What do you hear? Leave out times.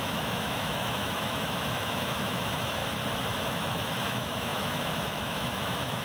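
River cascade: white water pouring over a low rocky ledge into a pool, a constant, loud rushing.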